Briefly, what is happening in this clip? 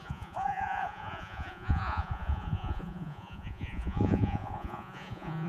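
Shouts and calls of players and spectators at a football match, coming and going throughout.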